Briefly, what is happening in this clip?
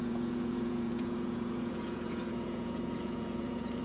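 Steady low hum of a car ferry's machinery running through the onboard restaurant, with faint clinks of dishes and cutlery.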